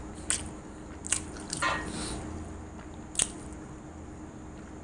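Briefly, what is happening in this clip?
A person chewing food close to the microphone: a string of short, sharp mouth clicks and smacks, about ten in all, unevenly spaced.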